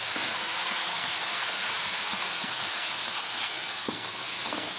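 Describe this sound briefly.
Spice masala with salt and green chillies sizzling in hot oil in a large steel wok, stirred with a wooden spoon.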